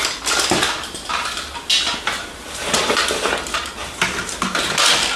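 Irregular light clicks, scrapes and rustles of a spline roller pressing rubber spline into a window-screen frame's channel over fibreglass insect screen, with the loose spline being handled.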